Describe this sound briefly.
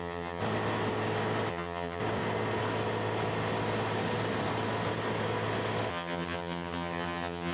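Motorcycle engine running steadily on the move, its low hum under a continuous rush of riding noise.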